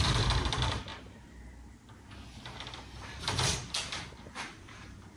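Mirrored sliding wardrobe door in a metal frame, running along its track with a low rumble for about a second. A few short knocks and rattles follow about three and a half seconds in.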